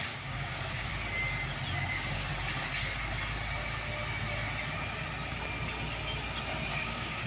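Motor grader's diesel engine running at a steady low rumble as the machine works the dirt road toward the camera, with a single short click about three seconds in.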